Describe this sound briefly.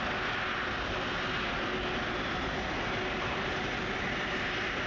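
Airbus A330's twin turbofan jet engines running steadily at low taxi power: a constant jet rumble with several steady whining fan tones over it.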